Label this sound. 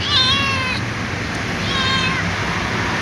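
cat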